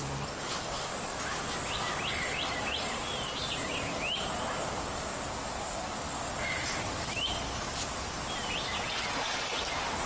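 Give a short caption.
Outdoor marsh ambience: a steady, evenly pulsing high insect drone, with short rising bird chirps at scattered moments.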